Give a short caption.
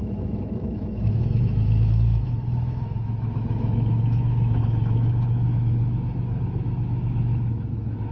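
Diesel dump truck engine running loudly while tipping its load.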